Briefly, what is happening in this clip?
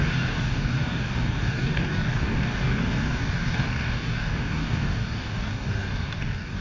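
BMW K75 motorcycle's 740 cc inline three-cylinder engine running steadily under way, with wind rushing over the microphone.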